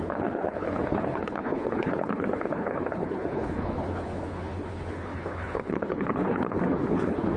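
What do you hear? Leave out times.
Fireworks display.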